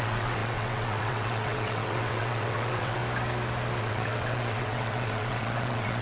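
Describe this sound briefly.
Aquarium filter running: a steady hum under a soft, even trickle of water.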